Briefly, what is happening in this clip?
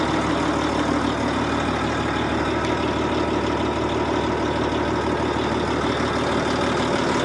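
A Volvo L220F wheel loader's six-cylinder diesel engine idling steadily.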